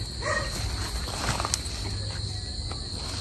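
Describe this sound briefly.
Steady, high-pitched trilling of crickets and other night insects, with a few faint clicks scattered through.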